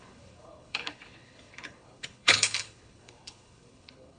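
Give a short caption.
Scattered small metal clicks and clinks of retaining pins and washers being pulled off a refrigerator compressor's mounting studs.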